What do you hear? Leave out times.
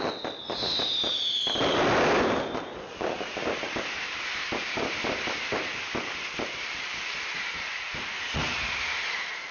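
Fireworks display barrage: a rapid run of aerial shell bursts and crackling bangs.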